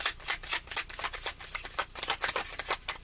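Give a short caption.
Tarot deck being shuffled overhand.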